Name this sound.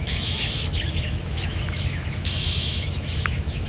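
bird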